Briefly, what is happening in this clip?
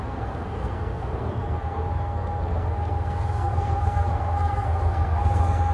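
Train rolling past at a distance, a steady rumble. After a short break, an approaching train, its low rumble growing steadily louder with a steady high tone over it.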